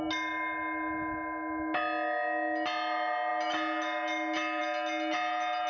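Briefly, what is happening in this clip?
Russian Orthodox church bell ringing (zvon): a ringer plays a set of small bells by ropes in quick, dense patterns over the steady hum of the large bell, a new 120 kg blagovestnik cast at Vladimir Shuvalov's foundry.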